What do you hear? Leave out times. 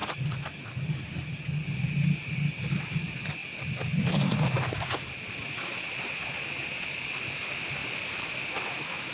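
Steady high-pitched drone of insects, with irregular scrapes, crackles and rustles of soil and plastic polybags as gloved hands scoop potting mix into them.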